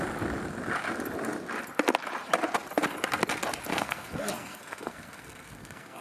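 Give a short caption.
Skateboard on rough asphalt.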